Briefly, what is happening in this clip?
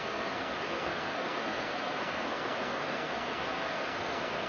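Steady rushing airflow noise inside an MD-80 airliner's cockpit in descent, with a steady high whine running through it.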